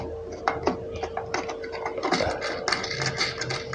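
Screwdriver working the screws of a plastic wall switchboard cover: irregular small clicks and scrapes that come thicker in the second half, over a faint steady hum.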